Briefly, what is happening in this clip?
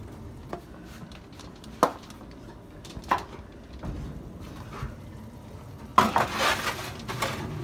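Metal baking sheet and oven wire racks clattering and scraping as a tray is slid in and out on the racks, in two bursts with single clicks between them.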